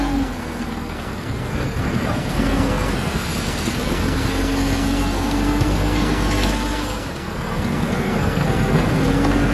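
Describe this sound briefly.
Diesel engine of a loader running as the machine drives over and spreads crushed stone, its engine note rising and dropping several times, with stone crunching under the tyres throughout.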